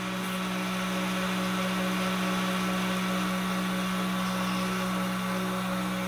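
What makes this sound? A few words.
CNC mill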